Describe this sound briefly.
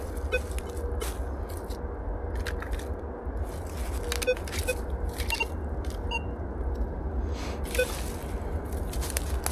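Metal detector sweeping the forest floor.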